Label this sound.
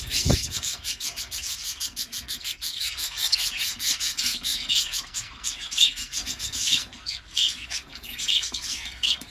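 budgie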